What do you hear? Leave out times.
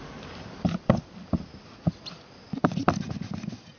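Sharp wooden knocks and blade strikes as a machete chops into a round wooden lid.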